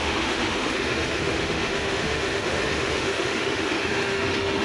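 Sonalika DI-745 III tractor's diesel engine idling steadily.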